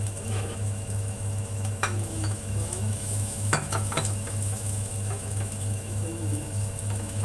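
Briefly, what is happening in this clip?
Food sizzling in hot oil in a nonstick frying pan as a plastic spatula stirs and scrapes it: first garlic, shallots and ginger.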